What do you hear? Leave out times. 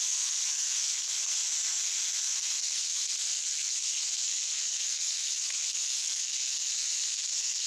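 Fish pieces shallow-frying in hot oil in a wok.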